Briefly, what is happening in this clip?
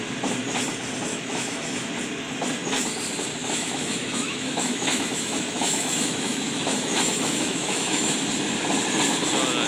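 Green Line Express passenger train, hauled by a Pakistan Railways diesel locomotive, passing close.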